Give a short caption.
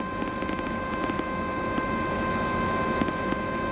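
Steady machinery hum of a large cruise ferry, the Silja Symphony, carried across the harbour, with several constant whining tones over an even rumble.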